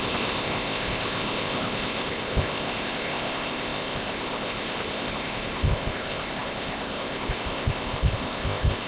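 Muddy flash-flood water rushing steadily as it pours over the broken edge of a road into a rocky wash, with a few low thumps in the second half.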